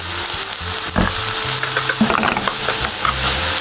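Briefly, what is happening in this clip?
Eggplant pieces frying in melting butter in a nonstick pan, sizzling while chopsticks stir and turn them with light taps and scrapes against the pan.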